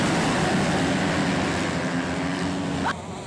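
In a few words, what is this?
motocross bikes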